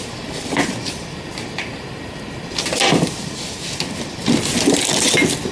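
Handling noises as a sheet-mask sachet is put away and the next product picked up: a small knock early, a sharper click about three seconds in, and a stretch of rustling near the end.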